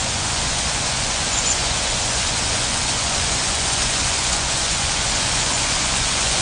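A steady, even hiss with no distinct events, like rain or wind noise.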